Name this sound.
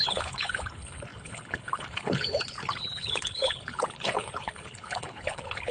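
mud splashing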